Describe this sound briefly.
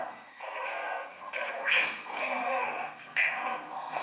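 Two French bulldog puppies yipping and whimpering as they play-fight.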